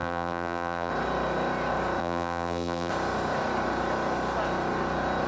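Steady mechanical drone of an engine running, even in level with no change in pitch.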